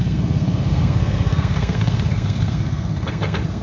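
Motorcycle engine running close by with a fast low pulsing, amid passing street traffic.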